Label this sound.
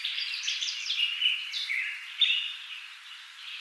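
puppy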